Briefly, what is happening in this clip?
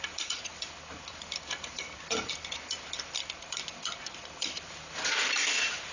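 Light metal clicks, scrapes and clinks of a pick and fingers working the valve keepers off an intake valve stem inside a valve spring compressor on a Willys F-head cylinder head. A few clinks are louder.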